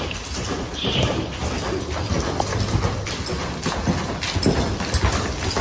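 A ridden horse's hooves striking the soft dirt footing of an indoor arena: a continuous run of dull thuds as it moves around the arena. The sharpest hoof strike comes near the end as it passes close by.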